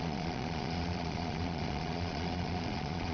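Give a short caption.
Tata Hitachi Shinrai backhoe loader running steadily at idle while the backhoe arm is worked.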